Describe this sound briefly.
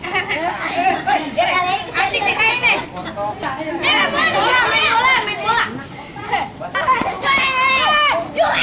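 A group of children shouting and chattering over each other in Indonesian.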